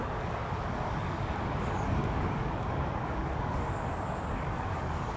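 Steady outdoor background rumble, even and unbroken, with a faint high chirp about one and a half seconds in.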